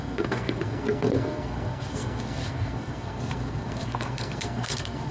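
A few light clicks and taps of small objects being handled on a desk, the loudest a double tap about a second in, with more near the end.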